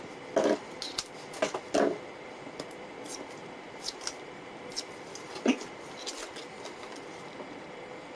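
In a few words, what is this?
scissors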